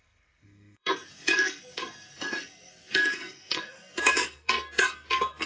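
Metal pet food bowl clanking repeatedly as a cat bangs it with its paw: a fast run of sharp metallic clinks with a short ring, about three a second, starting about a second in.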